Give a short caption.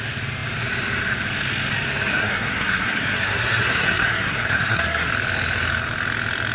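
Honda Foreman 500 ATV's single-cylinder engine running while riding, under a steady rushing hiss.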